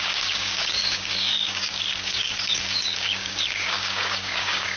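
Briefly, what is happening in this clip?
Small birds chirping, many short rising-and-falling calls, over frequent light crackles and a steady low hum.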